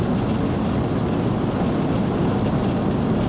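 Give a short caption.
Steady, loud rumble inside a jet airliner's cabin as it rolls along the runway: engine noise and wheel rumble heard from a window seat over the wing.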